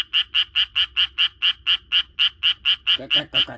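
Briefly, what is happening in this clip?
Japanese tree frog calling.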